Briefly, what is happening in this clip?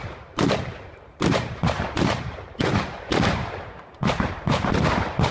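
Shotgun shots fired in strings, each a sharp report with a short ringing echo.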